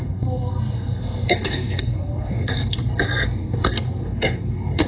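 A metal fork clinking against a plate while picking up vegetables: about seven sharp clinks, starting about one and a half seconds in.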